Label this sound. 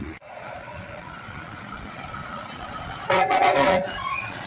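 air horn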